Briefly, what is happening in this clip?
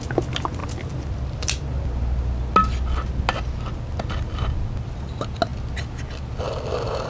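A small metal can of wood finish is handled and shaken with light clicks and knocks.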